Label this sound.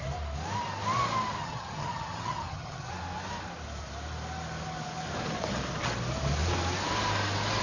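truck engine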